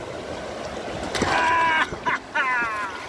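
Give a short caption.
Wind on the microphone over the wash of surf.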